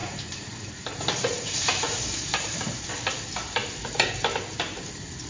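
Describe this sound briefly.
Potato pancakes frying in sunflower oil in a frying pan, a steady sizzle, with scattered taps and knocks of a utensil against the pan.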